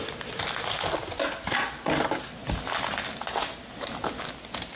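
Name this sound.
card pack wrapper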